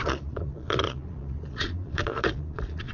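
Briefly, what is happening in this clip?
Small metal 1/4-inch sewing-machine presser feet being flipped over and moved about on a cutting mat: scattered light metallic clicks, taps and scrapes.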